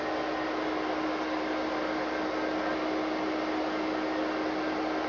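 Steady mechanical drone with a constant hum inside the cab of a Conrail SD60M diesel-electric locomotive sitting at idle.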